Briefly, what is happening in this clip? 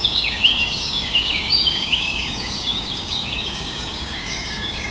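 Small birds chirping and chattering over a faint background hiss.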